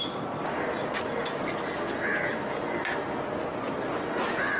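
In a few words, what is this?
trowel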